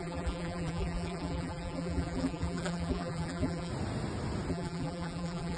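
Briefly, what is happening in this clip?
Steady rushing of a rain-swollen mountain stream in flood, fast muddy water pouring over rocks, loud and unbroken.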